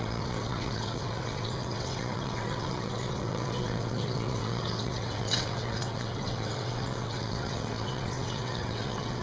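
Aquarium water trickling and dripping over a steady low hum, with one sharp click a little past halfway.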